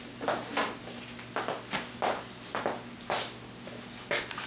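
A person getting up from a seat and walking away: a series of short, irregular rustles and soft steps, the loudest a little past two seconds in.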